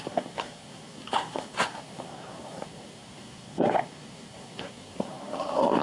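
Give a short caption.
A person eating by hand.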